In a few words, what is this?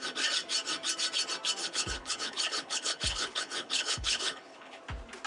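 file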